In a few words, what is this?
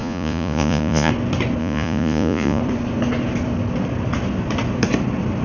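clicks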